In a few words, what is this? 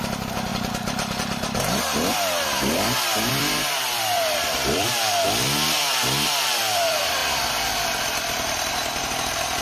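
chainsaw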